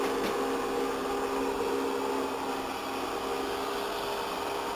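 Metal turret lathe on a test run, driven through V-belts by a 2 hp Brook AC electric motor: a steady running hum with a couple of constant tones and a faint click about half a second in.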